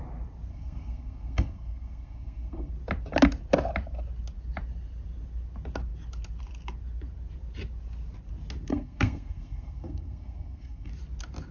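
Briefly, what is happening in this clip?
Light clicks and taps of small plastic parts being handled as the doors of a miniature plastic toy fridge are opened.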